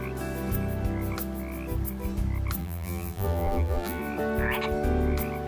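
Frogs croaking in a chorus, with short calls repeating over and over.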